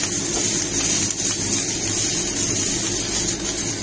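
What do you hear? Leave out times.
Steady sizzling hiss of spiral pasta frying in a cast-iron skillet, with a few faint scrapes of a plastic spatula stirring it through the pan.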